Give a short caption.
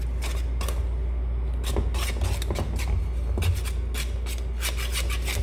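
A utensil scraping and clicking against a mixing bowl in quick strokes as pancake batter is stirred, in spurts with short pauses, over a steady low hum.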